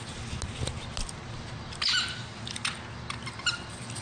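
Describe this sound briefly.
Puppy play with a toy.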